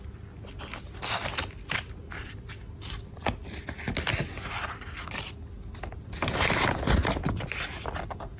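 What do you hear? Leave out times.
Sketchbook pages being turned and handled.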